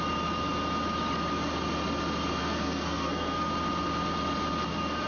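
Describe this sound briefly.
Schramm water-well drilling rig running steadily on its Cat 3406 diesel engine: a deep, unbroken engine drone with a steady high whine over it.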